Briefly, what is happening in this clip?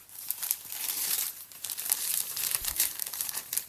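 Gift-wrapping paper crinkling and tearing as a child rips open a present.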